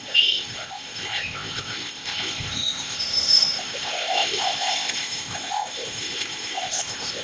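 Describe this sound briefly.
Slow, jammed road traffic on a flooded street: vehicle and motorcycle engines running in a steady low rumble.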